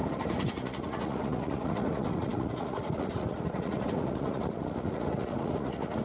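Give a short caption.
Steam-hauled passenger train running at speed, heard from an open carriage window: a steady rumble of wheels on the rails with the clatter of the coaches.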